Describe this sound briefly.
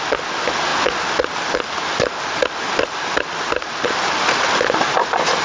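Hand-held stone pounding dry lumps of natural clay in a plastic bucket to crush them.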